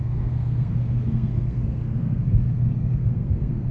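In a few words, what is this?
engine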